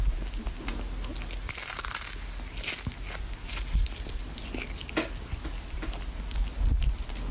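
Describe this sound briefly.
A cat chewing and crunching on a small fish.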